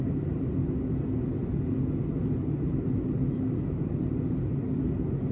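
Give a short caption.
Cabin drone of a Boeing 737-900ER's CFM56-7B turbofan engines, heard from a window seat beside the engine.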